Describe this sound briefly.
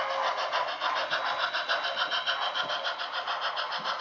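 HO scale model steam locomotive's DCC sound decoder running a train, with rapid steady chuffing.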